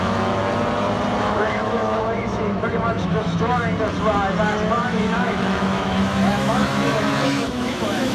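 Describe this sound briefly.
Several race cars' engines running hard on an oval track, the pitch rising and falling again and again as the pack comes past and pulls away around the turns.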